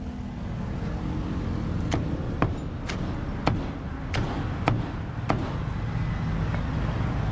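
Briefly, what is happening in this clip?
Heavy meat cleaver chopping roast meat on a thick wooden chopping block.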